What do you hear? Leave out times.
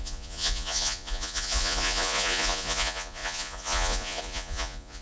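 Plastic card packaging crinkling and crackling as trading cards are handled.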